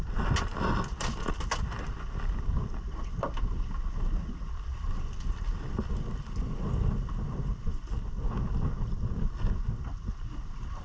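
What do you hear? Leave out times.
Steady low rumble of wind and sea around a small fishing boat.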